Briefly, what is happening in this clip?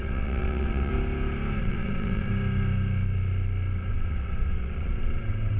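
BMW motorcycle engine running at road speed, its revs rising and falling several times over the half-minute as the bike works through a run of bends, under heavy wind rumble on the bike-mounted microphone.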